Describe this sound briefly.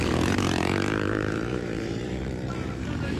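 Motocross dirt bike engines revving as the bikes race past on the dirt track, their pitch rising and falling with the throttle.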